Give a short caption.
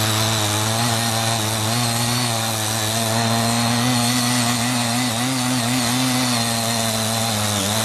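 The 50cc Maruyama NE500 engine of a CY50 mini tiller running steadily under load while its rotary tines loosen soil, the engine note wavering slightly in pitch as the load changes.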